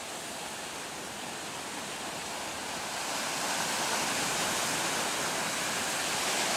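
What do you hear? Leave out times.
Caribbean Sea waves breaking and surf washing over rocks and up the shore.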